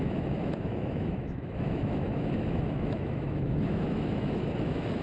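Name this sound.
wind noise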